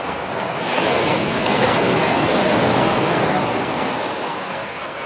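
Sea surf: a steady rushing wash that swells about a second in and slowly eases off.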